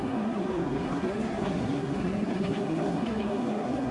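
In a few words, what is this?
boat engine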